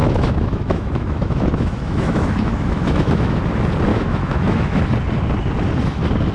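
Wind buffeting the microphone over the steady low rumble of a car driving along the road.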